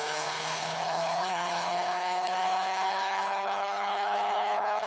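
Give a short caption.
Small hatchback slalom race car's engine revving hard. Its pitch drops and climbs again several times as the car slows for and accelerates out of the cone chicanes.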